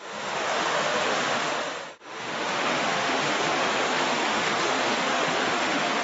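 Steady rushing of river water, heard in two stretches that fade in and out, with a brief break a little under two and a half seconds in.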